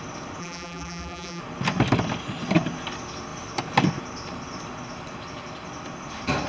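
Parts of a car's HVAC air distribution case being handled and fitted together: a few short clusters of clicks and knocks, the busiest between one and a half and four seconds in, and one more near the end.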